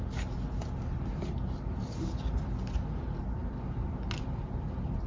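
Tarot cards being handled as one more card is drawn: faint soft rustling and a single sharp click about three and a half seconds in, over a low steady room hum.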